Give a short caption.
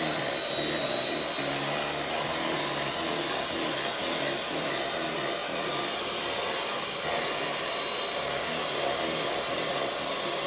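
Stand mixer running steadily, its whisk whipping a thick milk-and-dark chocolate ganache in a stainless steel bowl, with a steady high-pitched motor whine over the whir.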